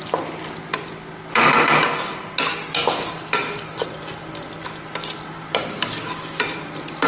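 A wooden spatula stirring green peas frying in masala in a karahi, knocking and scraping against the pan several times, loudest about one and a half seconds in, over a light sizzle.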